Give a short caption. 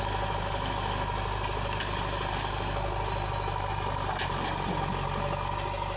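JCB backhoe loader's diesel engine running steadily as the front bucket pushes and grades soil.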